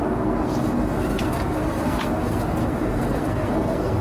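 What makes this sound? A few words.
rumble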